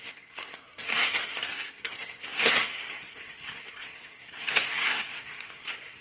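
Rustling and crunching of leaves and vines as pumpkins are pulled and gathered from the field, in three louder bursts.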